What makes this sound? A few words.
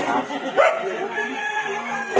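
dog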